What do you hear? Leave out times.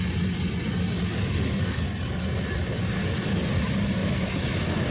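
Freight train cars rolling past on steel rails: a steady low rumble of wheels on track, with thin high-pitched wheel squeals held above it.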